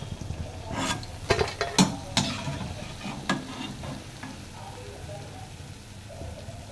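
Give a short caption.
Metal slotted spoon knocking and scraping against a kadai and a steel plate as fried spinach pakoras are lifted out of hot oil, over a faint frying sizzle.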